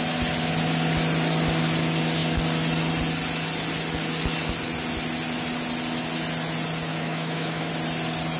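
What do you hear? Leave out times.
Sun Joe electric pressure washer running steadily: the motor and pump hum while the 0-degree nozzle's pencil jet hisses hard against a concrete floor.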